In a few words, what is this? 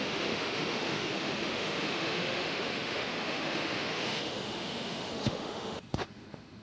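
stream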